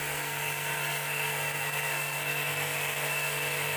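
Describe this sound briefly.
High-pressure sprayer pump running steadily with a constant whine, and the hiss of its fine water jet spraying across a concrete floor.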